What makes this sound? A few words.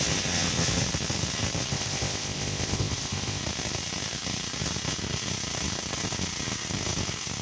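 MIG welder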